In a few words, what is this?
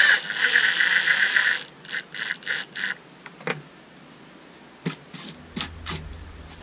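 cordless driver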